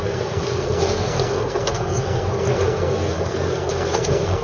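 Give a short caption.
Steady drone of a sport-fishing boat's engines, with wind noise over it.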